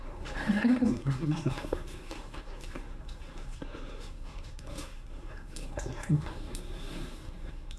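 Close-up eating sounds: chewing, with light clicks of chopsticks against bowls. A short, low voice-like sound comes about half a second in.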